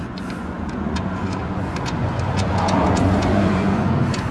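A motor vehicle going past, its engine noise swelling to a peak about three seconds in and then easing. Over it come several light metal clicks from a spark plug being handled in a stripped spark plug hole in an aluminium outboard head.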